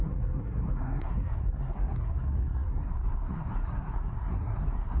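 Boeing 737 airliner's jet engines running as it rolls out on the runway after landing: a loud, steady, deep rumble.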